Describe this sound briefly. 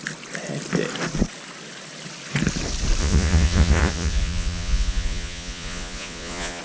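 Water running and trickling over the rock and ice in a steady splashing hiss.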